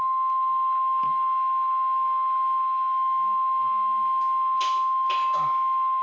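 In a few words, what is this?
alert tone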